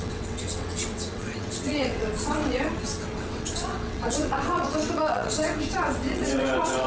recorded in the back room of the hospital buffet, near a row of refrigerators, radio playing, shop assistant greats customers, owner places order for beverages.